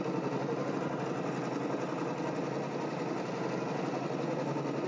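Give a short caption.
Janome Continental M17 sewing and embroidery machine stitching out a line embroidery design: a few separate stitches as it starts.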